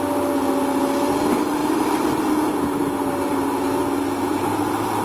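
Komatsu PC220 hydraulic excavator working, its diesel engine running steadily with a steady whine as the boom and arm reach out with the bucket.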